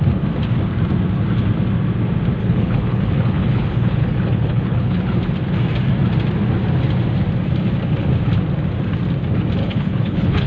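Steady low rumble and hiss of a vehicle driving on a highway, heard from inside its cabin: engine, tyre and wind noise.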